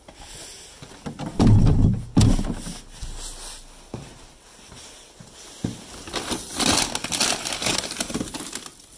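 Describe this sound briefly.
Plastic feed bags crinkling and rustling while chicken scratch grain is put into a rubber feed pan, with long stretches of dense rustling.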